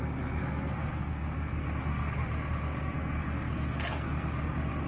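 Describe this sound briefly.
Farm tractor diesel engines idling steadily with no revving.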